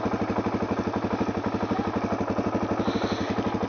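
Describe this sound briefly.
Suzuki DR-Z400's single-cylinder four-stroke engine idling with an even, rapid thumping beat.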